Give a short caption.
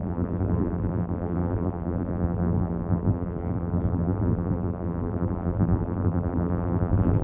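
Wind buffeting the microphone on the open deck of a moving cruise ship: a steady, loud, low rumbling rush.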